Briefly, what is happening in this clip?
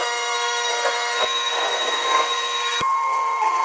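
A portable electric tyre inflator running with a steady hum, pumping up a long-flat car tyre.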